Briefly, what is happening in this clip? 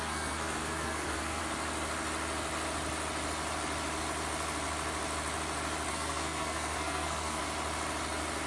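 Large diesel generator set running steadily at constant speed, an unchanging heavy engine drone.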